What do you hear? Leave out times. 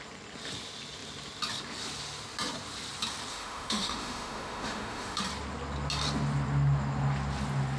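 Catfish and eggplant sizzling in a steel wok.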